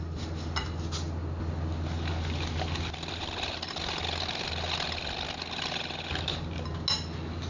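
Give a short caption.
Wire whisk and spatula working peanut butter cookie batter in a glass mixing bowl: scraping and stirring with several sharp clinks of metal on glass.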